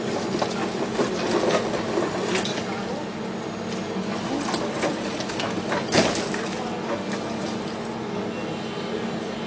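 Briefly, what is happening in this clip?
Long-reach demolition excavator running steadily while its grab crunches into a concrete gable wall, with scattered cracks and knocks of breaking concrete.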